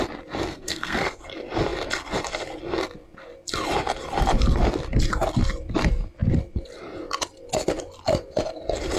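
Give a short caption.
Close-up crunching and chewing of a piece of ice.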